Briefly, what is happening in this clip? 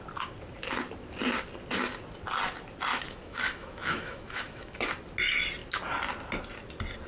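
Close-miked eating sounds of a person chewing spicy papaya salad with noodles and vegetables.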